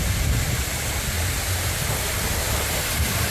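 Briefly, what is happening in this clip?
Shallow sheet of water running down a sloped paved plaza: a steady hiss of flowing water, with wind rumbling on the microphone underneath.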